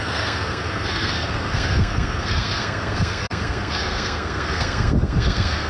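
A vehicle engine running steadily under a rushing noise while a car is dragged backward by a chain hooked to its wheel.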